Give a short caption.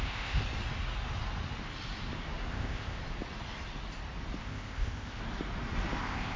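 Street traffic: cars running along the road alongside in a steady wash of noise.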